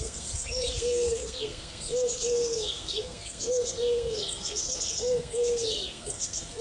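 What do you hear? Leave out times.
Birds singing: a dense, continuous run of quick, high, falling chirps from small birds, with a low, short hooting call repeated over and over beneath them.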